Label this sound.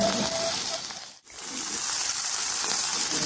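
grill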